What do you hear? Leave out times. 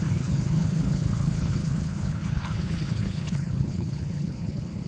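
Steady low drone of an engine running.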